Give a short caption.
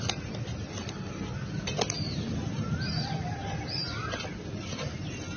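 Short scraping strokes of a Y-peeler shaving the brown skin off a peeled coconut kernel, heard as scattered sharp scrapes.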